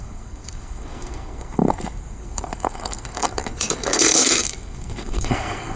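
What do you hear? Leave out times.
Rock tumbler barrel being emptied into a stainless steel steamer pot: a knock.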